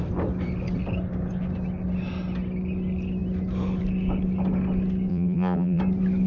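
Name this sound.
boat motor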